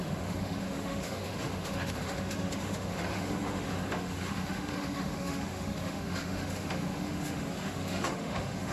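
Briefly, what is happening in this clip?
Heavy diesel engines of a crawler excavator and a Komatsu D85EX bulldozer running under load in a steady drone, with scattered metal clanks and knocks from the working machines.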